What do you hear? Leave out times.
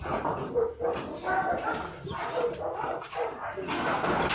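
A dog whimpering and yelping, with some barks, in short irregular calls throughout, mixed with people's voices.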